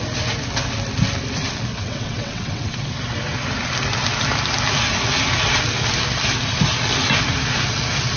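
Shredded chicken and cabbage sizzling in a frying pan, stirred with a silicone spatula that scrapes and clicks against the pan now and then. The sizzle grows a little louder about four seconds in, as a soy-based sauce is poured into the pan.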